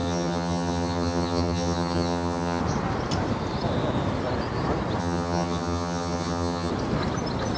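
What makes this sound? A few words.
bird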